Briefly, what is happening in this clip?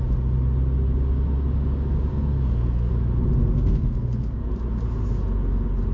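Interior sound of a 2022 Mini Cooper S (F56) under way: its 2.0-litre turbocharged four-cylinder petrol engine pulls through the gears, its note rising in pitch and stepping down at each upshift, over a steady road rumble.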